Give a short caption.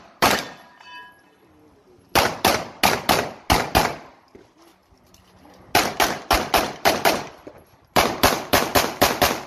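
Shot timer beep.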